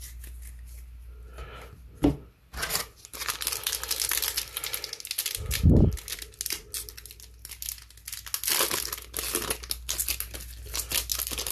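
A foil trading-card booster pack wrapper crinkling and being torn open by hand, starting about two and a half seconds in after a single click, with a dull thump about five and a half seconds in.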